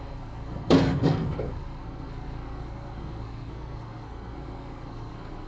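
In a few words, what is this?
ferry engine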